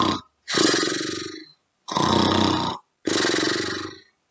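A woman imitating snoring with her voice: a rough, rasping snore about once a second, four full snores and the start of a fifth near the end.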